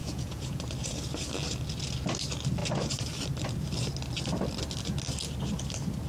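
Folded paper airplane rustling and crinkling in the hands as its folds are handled and pressed. It makes a run of short, irregular rustles and crackles, with the loudest crackle a little under two and a half seconds in.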